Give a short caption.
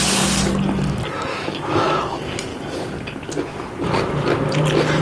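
Close-up eating sounds: people slurping spicy ramen noodles, biting boiled eggs and chewing.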